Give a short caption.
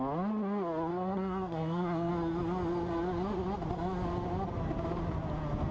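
Yamaha YZ125 two-stroke motocross engine ridden hard on a dirt track, revving up and falling off again and again as the throttle is opened and shut.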